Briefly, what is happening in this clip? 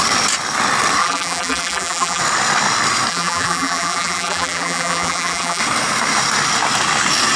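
A steady hiss throughout, with a few sharp clicks and taps of plastic toy pieces being handled.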